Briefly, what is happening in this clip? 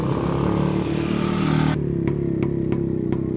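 Quad-bike engine running steadily.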